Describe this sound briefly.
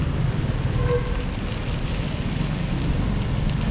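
Wind buffeting the microphone during a bicycle ride, a steady low rumble with road traffic beneath it. A few brief faint tones come through along the way.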